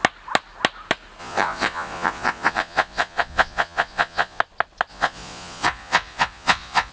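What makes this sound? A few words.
stone tapping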